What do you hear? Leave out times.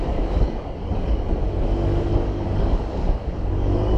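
Wind rushing over the microphone with the road and engine noise of a moving motor scooter, and a few brief rises and falls in engine pitch.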